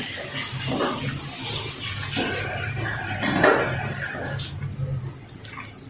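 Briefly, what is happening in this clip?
A bare hand mixing raw fish pieces into a moist grated-coconut masala in a clay pot: irregular soft squishing and rustling of the wet mixture.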